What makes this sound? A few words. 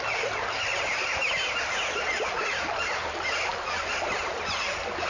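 stream and birds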